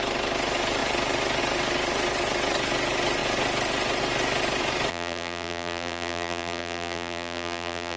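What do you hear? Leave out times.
Kia Sportage 2.0-litre turbo-diesel four-cylinder engine idling steadily with the hood open.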